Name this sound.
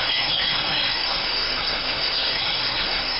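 bird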